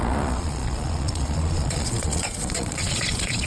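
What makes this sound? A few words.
frying food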